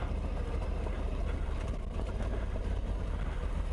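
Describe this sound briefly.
Honda CRF1100L Africa Twin's parallel-twin engine running steadily at low speed.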